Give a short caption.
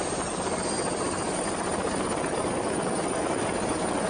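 Light single-rotor helicopter running in flight, with a dense rotor and engine noise and a thin high whine that creeps slowly up in pitch.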